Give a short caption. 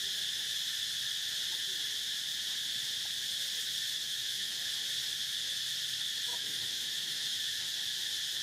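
Steady, high-pitched drone of an insect chorus, even and unbroken throughout.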